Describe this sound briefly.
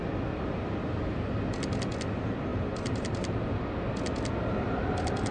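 Canon EOS R shutter firing in about a dozen short bursts of a few frames each, over the steady loud rumble of a train station hall.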